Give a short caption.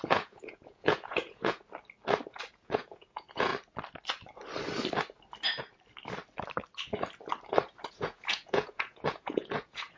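Close-miked eating: crisp crunching bites and chewing in quick succession, including bites of raw cucumber slices.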